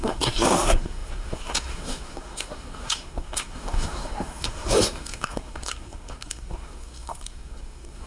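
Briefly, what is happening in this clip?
A person eating ramen close to a clip-on microphone: mouth-noisy chewing and biting, with a scattering of louder short slurps and bites through it.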